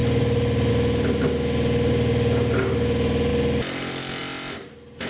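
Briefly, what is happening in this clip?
Pneumatic air hammer with a chisel bit chattering steadily against the windshield frame hinge of an early Ford Bronco, busting loose spot welds that were partly drilled out first.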